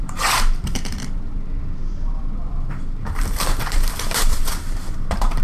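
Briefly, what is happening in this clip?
Hockey card boxes and foil packs being handled: scattered taps and clicks of cardboard, with rustling, crinkling and tearing as packs are pulled out and ripped open.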